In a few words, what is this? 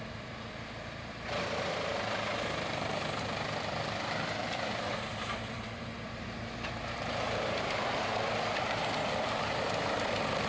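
wood chipper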